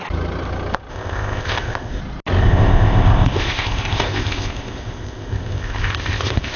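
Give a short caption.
A string of separate crunches and sharp cracks as a car tyre rolls over and crushes objects, among them a drink container, cupcakes on a plastic stand and wrapped sweets. Some crunches carry clinking, brittle snaps, and a low car rumble runs between several of them.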